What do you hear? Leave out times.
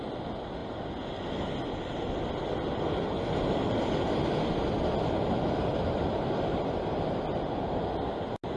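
Ocean surf washing against a rock ledge.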